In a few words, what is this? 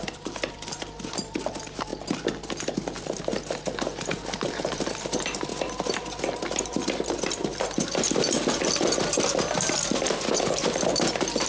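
horse hooves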